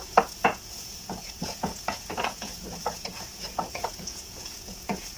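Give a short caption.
Food sizzling in hot oil in a ceramic-coated frying pan while a wooden spatula stirs it, scraping and knocking against the pan many times over a steady hiss.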